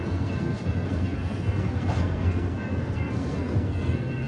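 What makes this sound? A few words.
freight train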